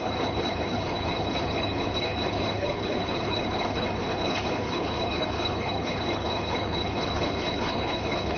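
A WDG-4 diesel-electric locomotive's 16-cylinder two-stroke EMD 710 engine running steadily at idle close by, a low drone with a thin steady high whine over it.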